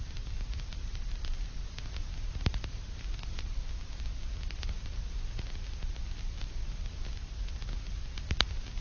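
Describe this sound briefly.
White-noise static: a steady hiss with a deep rumble underneath, sprinkled with small crackles and two louder clicks.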